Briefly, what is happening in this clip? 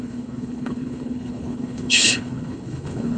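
Car engine idling, heard inside the cabin as a steady low rumble and hum.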